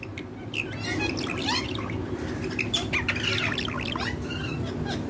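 Indian ringneck parakeet chattering in short squawks and chirps, many quick calls starting about half a second in.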